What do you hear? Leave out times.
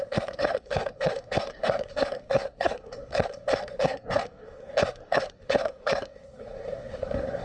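Airsoft electric rifle, a Krytac CRB, firing rapid semi-automatic shots.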